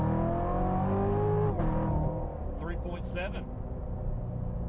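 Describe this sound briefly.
2016 Corvette Z06's supercharged 6.2-litre LT4 V8, heard from inside the cabin during a full-throttle 0-60 run.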